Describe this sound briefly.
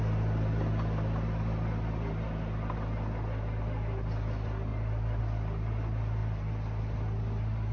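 Komatsu D20P bulldozer's diesel engine running steadily with a deep, even hum.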